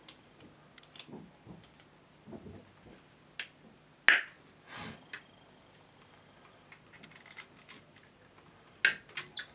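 Scattered small clicks and snaps of needle-nose pliers working a rusty metal-and-plastic quick-release helmet buckle on its strap. The sharpest click comes about four seconds in, and a quick run of three or four comes near the end.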